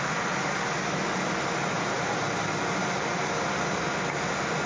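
Steady rushing hum of a running fan, unchanging throughout.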